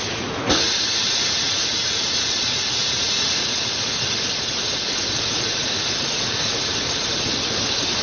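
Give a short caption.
A machine hum with a few sharp clicks.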